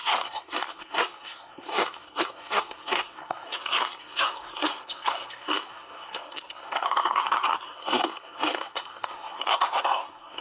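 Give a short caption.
Ice chunks dusted in matcha powder being bitten and crunched between the teeth.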